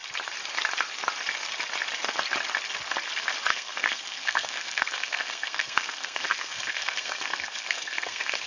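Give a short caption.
Food frying in hot oil in a wok, a dense sizzle full of crackles and pops.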